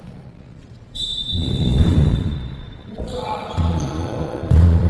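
A referee's whistle gives one long, steady, high blast starting about a second in, as play resumes after a timeout. Voices and a few basketball bounces on the court follow.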